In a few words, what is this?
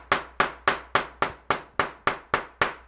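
hammer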